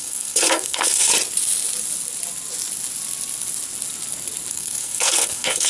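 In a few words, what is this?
grilling fish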